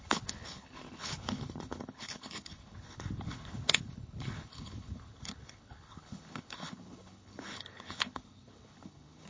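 Scattered light crunches, scrapes and clicks of footsteps on stone chips and a path, with a sharp click about three and a half seconds in.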